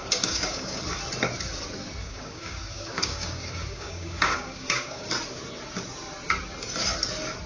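Steel spoon stirring and scraping rice being sautéed in a metal pressure cooker pot, with irregular clinks and scrapes against the pot.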